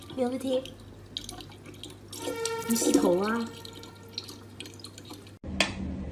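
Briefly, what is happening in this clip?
Tap water running into a plastic bottle.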